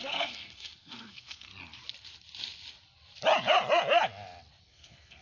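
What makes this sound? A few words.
dog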